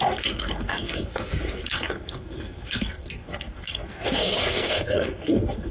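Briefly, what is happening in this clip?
Close-up eating sounds of people eating rice and curry by hand: chewing.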